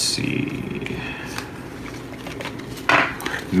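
Tarot cards being handled on a tabletop: a short sliding hiss at the start and a sharp tap about three seconds in, followed by a man's voice starting just before the end.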